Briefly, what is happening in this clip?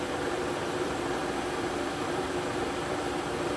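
Bridgeport tracer mill running steadily, its spindle turning a 1/4-inch four-flute ball nose end mill that cuts a black walnut grip blank, a constant machine hum with the hiss of the cut.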